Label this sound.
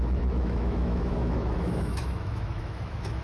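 rumble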